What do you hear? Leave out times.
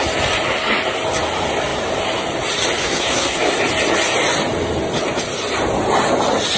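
Pet blaster (high-velocity) dryer on a low setting, blowing air through its hose at a cat's fur: a steady rushing hiss with a faint whine that comes and goes.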